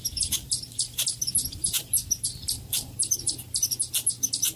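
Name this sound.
squirrel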